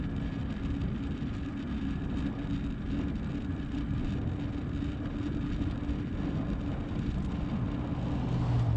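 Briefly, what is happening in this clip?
Steady rush of wind over a GoPro's microphone on a bicycle coasting fast downhill.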